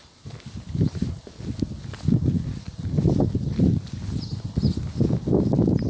Nová kolonie, Lány, Svitavy, Česko - Outside
Walking through my hometown.